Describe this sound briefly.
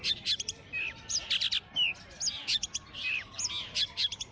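Long-tailed shrikes (cendet) singing together from their cages.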